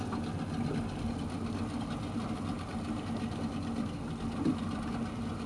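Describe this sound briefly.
Outboard motor of an open fishing boat running steadily at low throttle, with a few short sharp knocks now and then.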